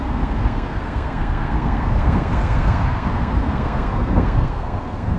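Steady road traffic noise from cars on the road beside the pavement, with wind rumbling on the microphone.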